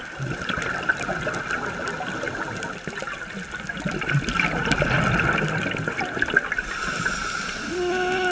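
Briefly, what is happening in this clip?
Underwater sound of scuba diving.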